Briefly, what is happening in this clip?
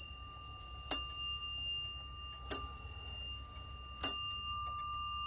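Bell strike of a Warmink Friese tail wall clock.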